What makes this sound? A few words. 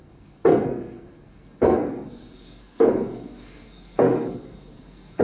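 thud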